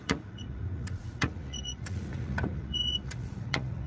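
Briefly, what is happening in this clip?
Handheld paint thickness gauge beeping as its probe is pressed to the car's body panels, each beep marking a reading taken: about five short high beeps, the later ones a little longer, with a few sharp ticks and a low steady hum underneath.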